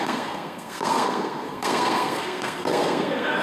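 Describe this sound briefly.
Tennis balls being struck by a racket and bouncing on an indoor court.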